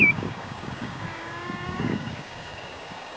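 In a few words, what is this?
shorebird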